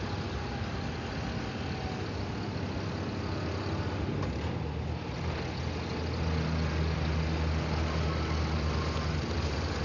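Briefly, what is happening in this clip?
Large farm tractors' diesel engines running as they drive past one after another.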